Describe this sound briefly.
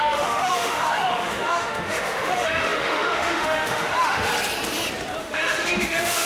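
Voices shouting continuously in an echoing sports hall.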